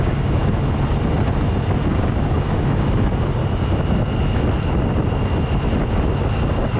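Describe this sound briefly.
Motorcycle at road speed: a steady engine drone under heavy wind rushing over the microphone, with a faint thin high tone held throughout.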